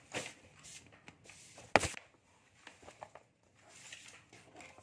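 Paper sheets and a book being handled, with scattered rustles and small clicks and one sharp knock about one and a half seconds in.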